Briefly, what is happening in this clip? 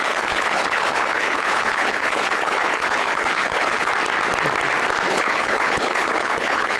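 Audience applauding steadily, a dense, even clatter of many hands clapping at once.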